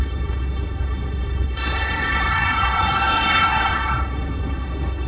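Horn of a D19E diesel-electric locomotive sounding one long blast of about two and a half seconds, starting about one and a half seconds in, several tones sounding together. Underneath is a steady low rumble.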